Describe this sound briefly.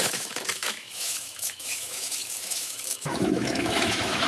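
Dry mini pretzel twists poured from a bag, pattering and clicking into a toilet bowl.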